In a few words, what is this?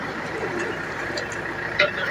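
engine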